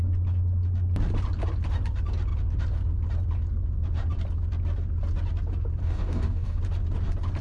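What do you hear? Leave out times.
Inside the cab of a disabled truck under tow: a steady low drone with road noise and scattered knocks and rattles from the cab.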